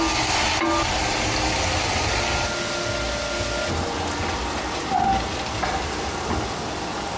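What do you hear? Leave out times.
Sliced garlic in a sticky soy-and-syrup glaze sizzling in a cast iron frying pan while a wooden spatula stirs it, with a few sharp knocks of the spatula against the pan.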